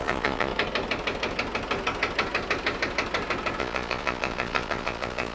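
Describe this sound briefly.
1939 Deutz F1M414 tractor's water-cooled single-cylinder diesel engine idling.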